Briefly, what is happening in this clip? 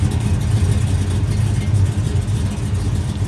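Car engine being started: a few sharp clicks.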